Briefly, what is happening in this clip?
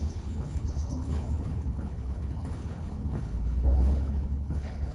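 Footsteps on a paved path, with a steady low rumble of wind on the microphone throughout.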